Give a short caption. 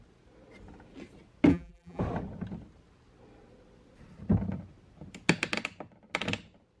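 Plastic toy washing machine being handled: knocks from its round door being shut and clunks of plastic parts.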